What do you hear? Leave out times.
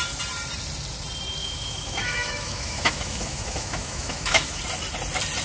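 An egg sizzling in butter on a large flat iron griddle. The metal spatula clicks sharply against the griddle several times.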